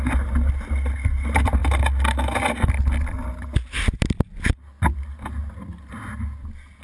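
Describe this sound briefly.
Low rumble of wind buffeting and tyre noise picked up by a bike-mounted GoPro in its sealed housing while riding a rough, wet trail.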